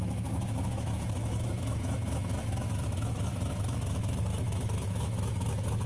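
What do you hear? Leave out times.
Chevrolet S-10 drag truck's engine idling steadily and loudly on its first shakedown, each firing pulse coming through distinctly with no revving.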